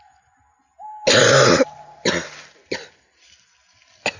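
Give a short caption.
A man coughing and clearing his throat in separate fits.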